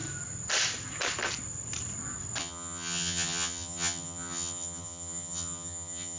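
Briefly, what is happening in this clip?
Steady high-pitched insect drone.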